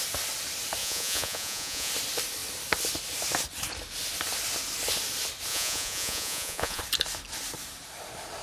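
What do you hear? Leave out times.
Long fingernails tapping and scratching on a hardcover book's cover in quick, uneven clicks.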